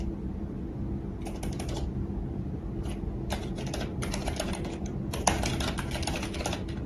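Keychron K3 low-profile mechanical keyboard being typed on: faint key clicks in short runs, several brief bursts with pauses between them.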